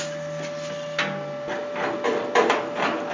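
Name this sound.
MIG welder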